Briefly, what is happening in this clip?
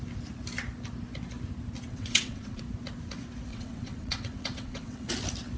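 Light plastic clicks and taps from an airsoft rifle and its parts being handled, scattered and irregular.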